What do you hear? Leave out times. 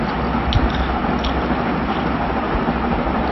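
Eating sounds: a mouthful of rice and chicken curry being chewed while fingers mix rice on a plate, with a few faint clicks and soft low thumps over a steady hiss.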